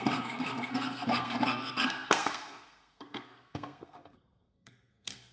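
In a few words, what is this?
jeweller's saw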